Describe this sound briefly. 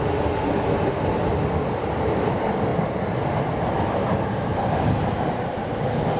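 E259 series Narita Express electric train pulling out.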